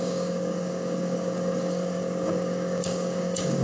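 Steady low hum throughout. Two short, sharp mouse clicks come about three seconds in, about half a second apart.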